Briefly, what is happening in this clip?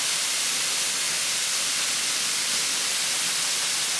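Steady rushing hiss of water from a partly frozen waterfall, falling behind hanging icicles onto an ice cone below.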